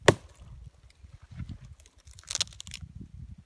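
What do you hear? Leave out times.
Marbles 700DB double-bit hatchet chopping into a fallen dead log.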